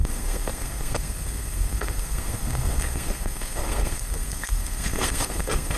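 Scattered light clicks and knocks from handling a folding bicycle and its parts, with a dull thump shortly after the start and a single sharp click just before four and a half seconds in.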